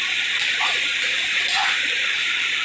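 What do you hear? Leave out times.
A metal spoon stirring cooked biryani rice in a steel pot, giving a few sharp knocks against the pot.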